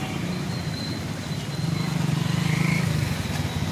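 Motorcycle engines running as the bikes ride through standing water on a flooded road, growing louder about two seconds in as they come closer.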